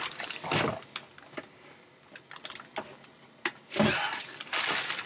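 Groceries being handled and a plastic shopping bag rustling, with scattered light clicks and knocks, then one loud thump about four seconds in as something is set down, followed by rustling of the bag.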